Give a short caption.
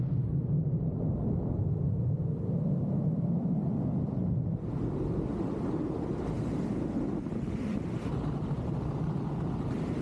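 Wind rushing over the camera microphone during a paragliding flight: a steady, loud, low rumble of air noise.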